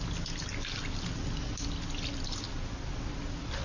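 Hot milk poured into a bowl of mashed potatoes and butter: a faint trickle with small scattered drips.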